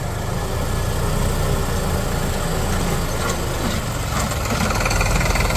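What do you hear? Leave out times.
Diesel farm-tractor engines pulling loaded trailers on a dirt track, a steady low rumble.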